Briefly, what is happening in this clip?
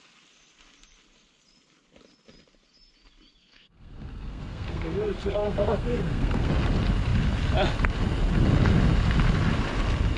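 Wind buffeting the microphone of a camera on a moving bicycle.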